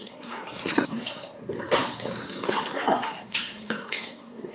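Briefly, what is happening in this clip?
Wet eating sounds: chewing, lip-smacking and sucking on stewed pork trotter, with irregular short smacks and clicks.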